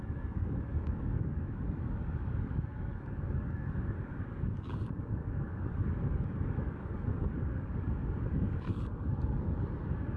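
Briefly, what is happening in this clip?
Airbus A321-211's CFM56-5B engines rumbling steadily as the jet rolls out on a wet runway after touchdown, with wind buffeting the microphone.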